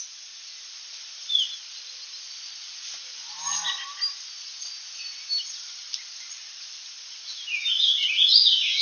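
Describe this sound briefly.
Small songbirds calling around a seed feeder.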